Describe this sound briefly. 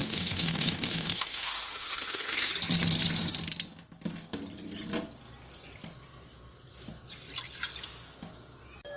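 Tap water running into a metal pot of rice as the rice is rinsed before cooking.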